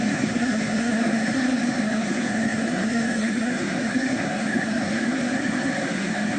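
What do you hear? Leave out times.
JetCat PHT3-XL model turbine of a radio-controlled Bell 430 helicopter running on the ground with the rotor turning: a steady loud jet hiss and rumble topped by a thin high whine.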